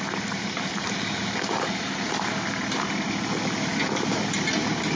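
Off-road SUV engine running steadily at a low idle, with scattered sharp clicks and snaps over it.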